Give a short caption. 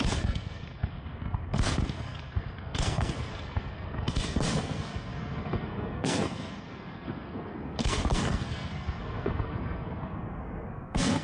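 Aerial firework shells bursting in a steady series from a professional display.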